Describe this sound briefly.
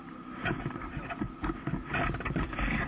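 Honda CB750 air-cooled inline-four motorcycle engine idling steadily.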